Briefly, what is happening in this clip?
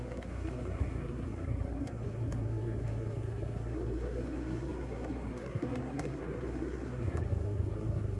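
Automatic scooter engine running steadily under way on a sandy dirt track.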